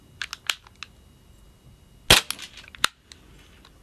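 Western Arms SW1911 gas-blowback airsoft pistol firing one shot through a chronograph: a single sharp crack a little over two seconds in, after a few faint handling clicks. A fainter sharp click follows just under a second later.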